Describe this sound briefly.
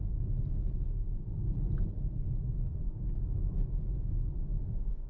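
Volvo XC40 T5 being driven: a steady low rumble of its 2.0-litre turbocharged four-cylinder petrol engine mixed with road and tyre noise.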